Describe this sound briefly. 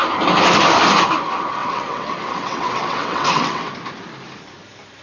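A large sheet-metal sliding gate rolled open along its track.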